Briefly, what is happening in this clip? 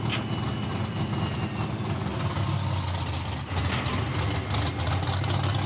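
Pickup's small-block V8, built for the 440 cubic inch pulling class, at full throttle dragging a pulling sled and held at high revs.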